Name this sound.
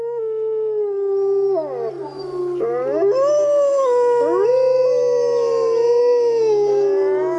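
wolf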